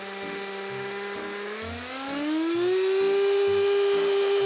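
Electric motors and propellers of a radio-controlled V-22 Osprey model whining steadily, then throttled up about two seconds in to a higher, louder whine that holds before dropping away at the end. The model stays on the ground: it doesn't lift off, short of power.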